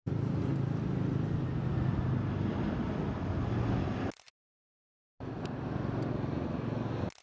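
Jet engines of a four-engine Airbus A340 airliner passing low on approach: a steady, deep noise. It cuts off abruptly into dead silence about halfway through, then returns for a couple of seconds before cutting off again.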